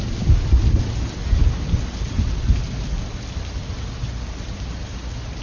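Heavy rain falling, with a low rumble of thunder through the first few seconds that eases off.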